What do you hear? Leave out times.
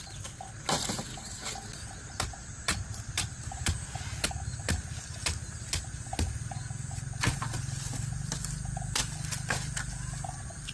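Night insects trilling steadily.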